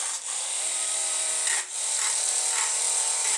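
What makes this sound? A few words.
fan motor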